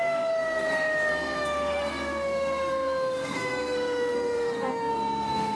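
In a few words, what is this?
siren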